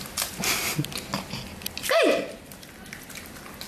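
A dog eating cake from a ceramic bowl, with chewing, licking and soft clicks in the first second or so. About two seconds in comes a loud, short voice call that rises and then falls in pitch.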